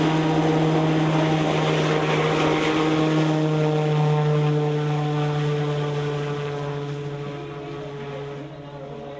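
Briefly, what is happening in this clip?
Piasecki X-49A SpeedHawk compound helicopter flying low, its rotor and engines giving a steady droning hum mixed with the rush of its ducted tail propeller.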